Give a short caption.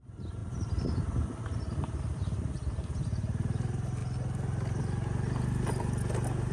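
Motorcycle engine running while being ridden, its pitch rising and falling with the throttle.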